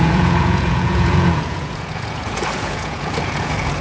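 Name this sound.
boat engine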